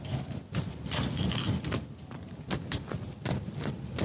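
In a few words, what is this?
footsteps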